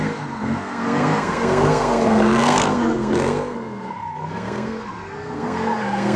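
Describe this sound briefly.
Dodge Charger's V8 spinning donuts.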